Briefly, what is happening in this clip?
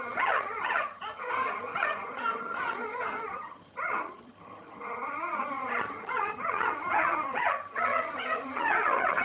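Newborn puppies, five to fifteen days old, crying and whimpering in rapid, overlapping high-pitched squeaks.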